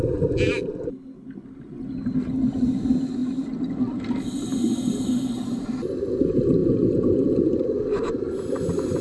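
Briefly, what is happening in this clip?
Muffled underwater rush and gurgle of scuba divers' exhaled bubbles.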